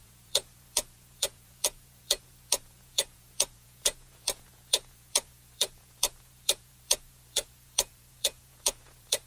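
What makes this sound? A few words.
clock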